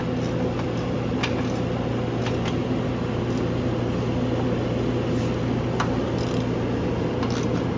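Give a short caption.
A steady machine hum with scattered sharp clicks and clinks of hand tools and metal fittings as a cooler and its hose are fitted under a truck.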